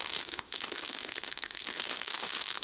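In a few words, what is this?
packaging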